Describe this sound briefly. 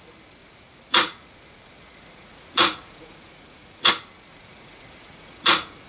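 Mechanical pendulum metronome ticking at 40 beats per minute.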